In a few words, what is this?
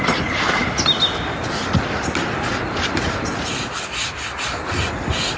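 dough handling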